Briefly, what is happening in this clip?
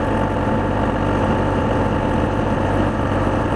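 Excavator engine and hydraulics running steadily while the helical screw pile driver attachment turns a screw pile into the ground.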